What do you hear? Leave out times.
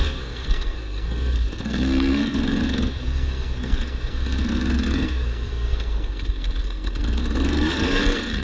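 2008 KTM 300 EXC's single-cylinder two-stroke engine being ridden hard, revving up and dropping back again and again as the throttle is worked along a rough trail.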